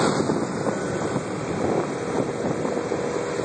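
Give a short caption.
Motor scooter running while riding.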